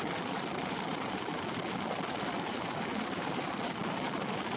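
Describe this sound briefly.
Benelli TRK 702 X motorcycle's parallel-twin engine running at a steady cruise of about 90 to 100 km/h, under a steady rush of wind on the camera.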